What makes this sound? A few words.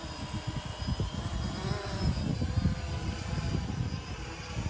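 quadcopter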